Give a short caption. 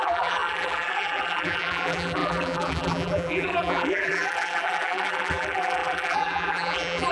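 Live basketball game sound in a gym: a ball dribbled on the hardwood floor under the shouts and calls of players and spectators.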